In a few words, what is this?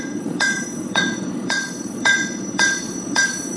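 hammer and anvil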